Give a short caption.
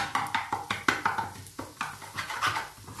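A spatula stirring and scraping onions and ground spices as they fry in a frying pan, in several bouts of quick strokes with short pauses between. The onions are almost brown, and are being fried on to cook off the raw smell of the spices.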